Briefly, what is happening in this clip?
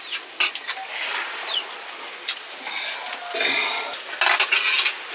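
Metal utensils clinking and scraping against cookware, with a few sharp clanks.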